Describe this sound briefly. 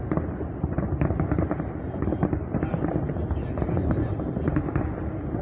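Fireworks display.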